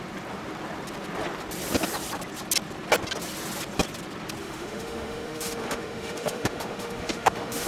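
Kitchen work sounds: scattered knocks and clicks of utensils and the knife on the cutting board, with two short bursts of hiss. A faint steady hum sets in about halfway through.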